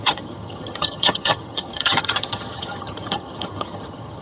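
Scattered sharp clicks and light clatter as a small air compressor's electric motor and gear are handled and knocked against its opened plastic housing, with a dense cluster of clicks about two seconds in; the motor is not running.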